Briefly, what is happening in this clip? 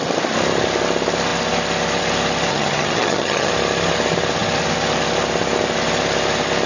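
Sewing machine stitching free-motion embroidery on fabric held in a hoop, the needle running rapidly and steadily.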